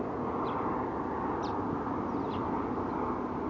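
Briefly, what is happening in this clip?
Birds chirping now and then with short, high chirps over a steady, even background noise.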